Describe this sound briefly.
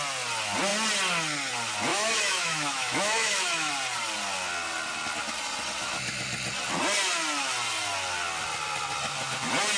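Tuned Kawasaki KDX 200 two-stroke single-cylinder engine with an expansion-chamber exhaust, stationary and revved in sharp throttle blips. Each blip rises fast and falls back.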